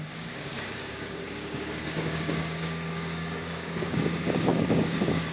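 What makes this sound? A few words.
car engine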